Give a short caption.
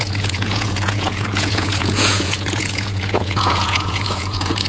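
Crunching and crackling of footsteps and a pushed pet cart on a dirt trail strewn with dry leaves, many small irregular crunches over a steady low hum.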